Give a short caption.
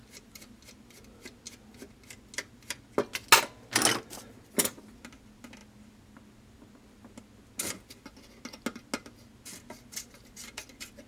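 Small metal clicks and taps as the right-hand keys of a Selmer Mark VI soprano saxophone are worked loose and taken off, keys knocking against the posts and body.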